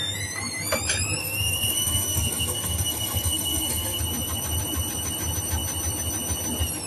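Hoover front-loading washing machine's drum motor whining as it speeds up over about two seconds, holding a steady high whine with suds in the drum, then starting to wind down near the end. A low, uneven rumble from the turning drum runs underneath.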